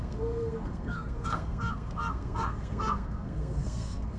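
A crow cawing six times in quick, even succession over steady low background noise.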